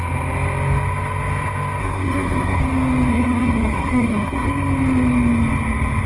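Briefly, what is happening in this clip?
Racing motorcycle engine at track speed, its note climbing and dropping again and again through throttle and gear changes, under heavy wind buffeting on the microphone.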